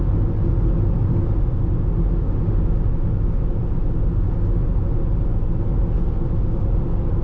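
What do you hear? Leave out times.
Steady low road rumble of a car cruising at highway speed, heard from inside the cabin: engine and tyre noise at an even level.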